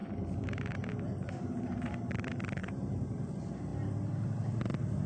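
NefAZ 5299 city bus's engine and drivetrain running under way, heard from inside the cabin as a steady low drone, with a couple of brief hissing bursts about a second and two and a half seconds in.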